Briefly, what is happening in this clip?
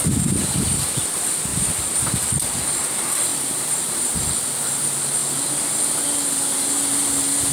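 Insects trilling steadily in one high, unbroken drone.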